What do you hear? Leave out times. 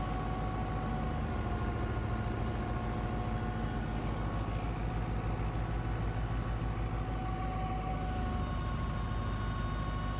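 New Holland Fiat 640 tractor's diesel engine running steadily at working speed, driving a Dogar wheat thresher as wheat is fed into it. A steady whine of a few high tones sits over the engine's rumble.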